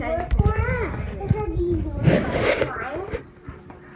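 A girl's excited wordless exclamations, her voice rising and falling, with a louder breathy cry a little past the middle.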